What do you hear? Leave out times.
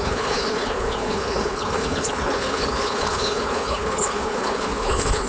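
Honeybees buzzing steadily: the hum of many bees around an open hive.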